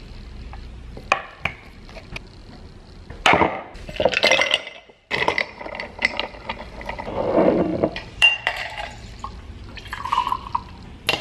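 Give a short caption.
Cocktail being mixed in glassware: a string of sharp glass clinks as ice cubes go into a glass.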